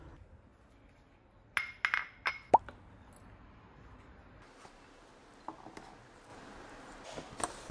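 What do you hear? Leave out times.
Dry cat kibble poured from a plastic scoop into a ceramic bowl, heard as a handful of sharp clicks and clinks.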